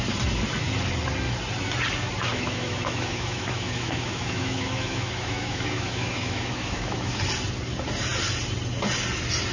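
Jumbo squid sizzling in hot oil in a pan as it is stir-fried, with sharp clicks of a utensil against the pan now and then. The sizzle rises in louder surges near the end.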